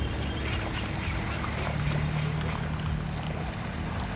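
Low steady hum of a distant boat engine across the water, swelling about two seconds in and easing off near the end, over a low wind rumble on the microphone.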